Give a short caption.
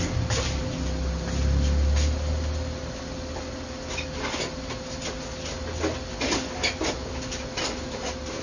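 Scattered clicks, knocks and light clatters of small parts and tools being handled and moved about.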